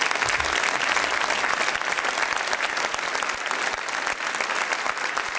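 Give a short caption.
An audience clapping.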